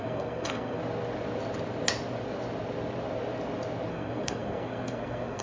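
A steady low hum of room noise picked up by a camera's built-in microphone, with scattered light clicks and taps of handling, the sharpest about one and a half seconds in.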